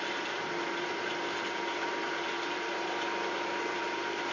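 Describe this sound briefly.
Milling machine running steadily as its twist drill cuts a pilot hole into thick metal plate, with a constant hum and a thin high whine.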